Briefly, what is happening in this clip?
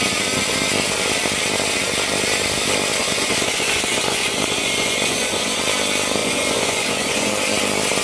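Bare vacuum cleaner motor running at high speed, a steady loud whine and fan rush whose pitch wavers slightly.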